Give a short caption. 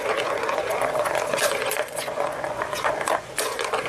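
Plastic balls rolling and rattling round the tracks of a three-tier ball-track cat toy as a cat bats at them: a continuous rolling whir broken by many sharp clicks as the balls knock against the plastic.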